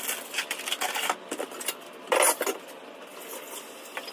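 Kitchen items handled on a countertop: light clicks and knocks, then one louder, sharp clatter about two and a half seconds in.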